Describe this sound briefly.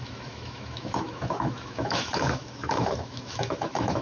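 Wooden spoon stirring and scraping a meat sauce with spaghetti in a nonstick frying pan.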